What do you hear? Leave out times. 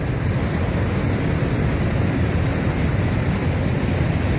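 River rapids rushing over and between rocks.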